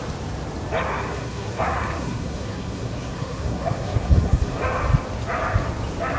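A dog barking in the distance: three short barks, a pause of about three seconds, then three more. Low rumbles come in about halfway through.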